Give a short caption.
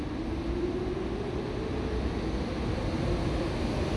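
Hanshin 5001-series electric train pulling out of a station, its motors and wheels running loud.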